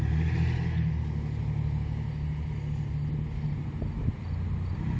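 Steady low hum of engines running, with no break or change.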